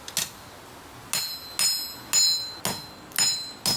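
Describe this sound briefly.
Hand hammer striking red-hot coil-spring steel on an anvil, forging out a knife blade.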